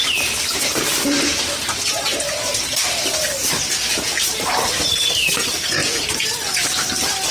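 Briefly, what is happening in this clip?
Domestic pigs giving short, low grunts close by, with scattered clicks and knocks.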